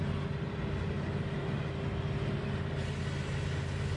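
Mobile crane's heavy diesel engine running steadily: an even low engine hum with a steady tone on top.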